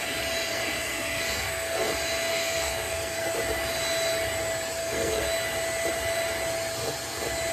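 Britânia 1250 W 2-in-1 stick vacuum cleaner running steadily as it is pushed back and forth over a shag rug, its motor giving a constant whine over the rush of the suction. The owner finds it a little noisy because it pulls so hard.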